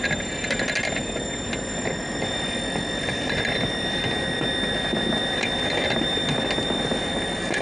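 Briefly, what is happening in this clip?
Ishikawa-type stirring mortar grinder running on test, its pestles turning through water in the bowl: a faint steady high whine with scattered light clicks and knocks.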